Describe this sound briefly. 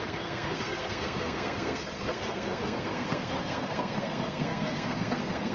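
Freight cars rolling past at speed: a loud, steady rumble of steel wheels on rail with clickety-clack over the rail joints.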